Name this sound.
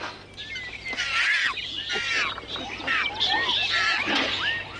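birds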